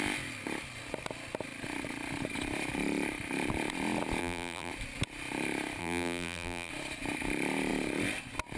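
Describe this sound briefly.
Dirt bike engine being ridden hard along a rough trail, its revs repeatedly rising and falling as the throttle is opened and closed. Frequent knocks and rattles from the bike jolting over the bumpy ground.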